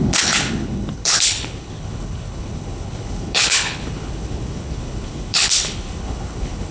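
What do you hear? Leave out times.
Tokyo Marui HK45 gas blowback airsoft pistol with a metal slide, fired on Marui normal gas.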